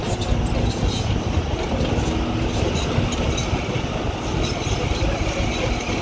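Diesel engine of heavy piling machinery running steadily, a low rumble, with a faint steady whine on top from about one and a half seconds in.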